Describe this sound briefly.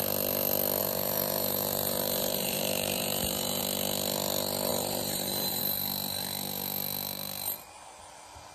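Milwaukee spline-drive rotary hammer running in hammer-only mode, no rotation, driving a large core bit through a concrete block wall.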